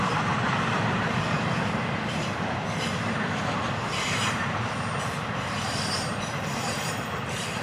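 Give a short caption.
Freight train of intermodal flatcars rolling past at close range: a steady rumble of steel wheels on rail.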